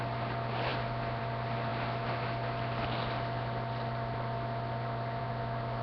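Steady low electrical hum with a constant hiss and a faint higher whine, the noise floor of a webcam recording. A faint brief rustle about a second in.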